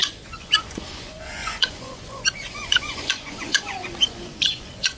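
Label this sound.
guineafowl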